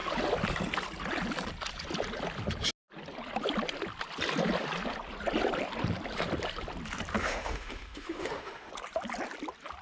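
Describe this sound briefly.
Kayak paddling: paddle blades splashing and dripping at irregular intervals as the kayak moves through lily pads, with wind rumbling on the microphone.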